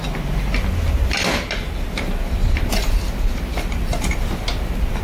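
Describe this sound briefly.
Scattered metal clicks and clinks as a steel handle is fitted to a drill stand's bracket and its bolt is turned with an Allen key.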